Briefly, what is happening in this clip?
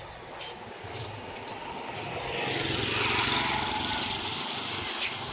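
Road traffic.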